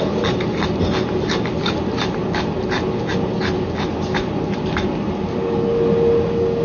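Manual pepper grinder being twisted, its grinding mechanism giving a rapid ratcheting, crunching click at about three to four clicks a second, stopping about four and a half seconds in.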